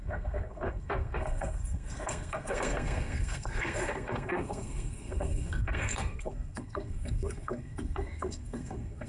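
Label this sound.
draining water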